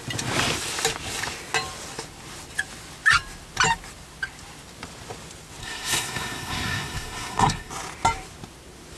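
Scattered clicks and knocks from a green metal thermos flask and its cup being handled, with the cap screwed back on after pouring coffee. Two sharper knocks come about three and a half seconds in, and two more near the end.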